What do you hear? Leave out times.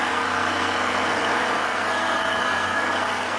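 Rough-terrain crane's diesel engine running at a steady idle.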